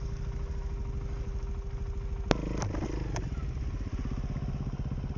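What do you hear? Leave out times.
Enduro dirt bike engine running over rough ground, revving up and down as the throttle is worked.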